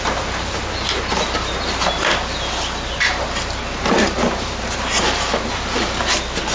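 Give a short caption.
Irregular clicks, knocks and rubbing as hands pull and wiggle the rubber air intake tube of a 2001 Mazda B4000 off its loosened hose clamps.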